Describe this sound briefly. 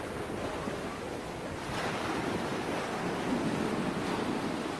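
Seawater surging and washing against a stone harbour wall and through the arches under a granite pier, a steady rushing wash that shifts in level at several cuts.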